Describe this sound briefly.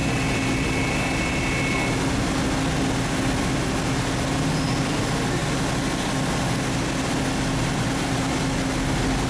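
Boeing 737-800's CFM56 jet engines running at low taxi thrust: a steady rushing drone.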